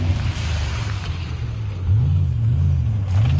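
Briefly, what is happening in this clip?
4x4 SUV engines driving an off-road course, the engine pitch rising and falling as the throttle opens and closes.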